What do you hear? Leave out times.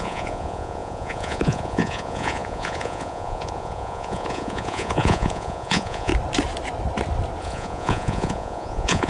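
A metal-bladed digging tool chopping into dry, cracked mud and prying clods loose, heard as irregular sharp knocks and scrapes.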